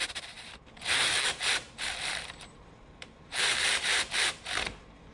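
Milwaukee M12 FUEL Insider ratchet turning steel nuts on threaded studs, heard as three rasping bursts of metal grinding on metal with a single sharp click between the second and third.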